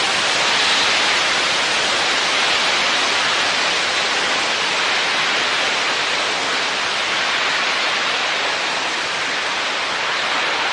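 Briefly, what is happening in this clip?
Steady, loud rushing noise on an onboard camera's microphone.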